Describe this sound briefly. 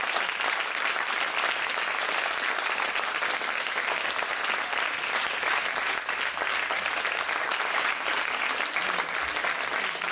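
Audience applauding.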